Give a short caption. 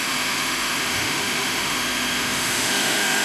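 Bridge-type stone cutting machine running, its circular saw blade cutting through a wet stone slab with a steady grinding whine.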